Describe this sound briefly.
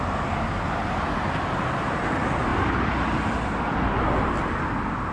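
Road traffic: cars driving past close by on the road, a steady rush of tyre and engine noise.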